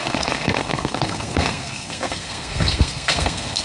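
Rain falling, with scattered sharp drop hits on an umbrella held just overhead.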